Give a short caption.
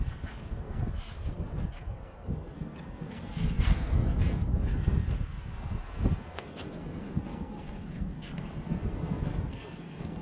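Wind buffeting the microphone in uneven gusts, with a metal sand scoop digging and crunching into beach sand and a few sharp scrapes.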